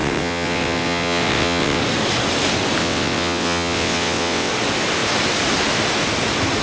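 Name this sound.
rushing noise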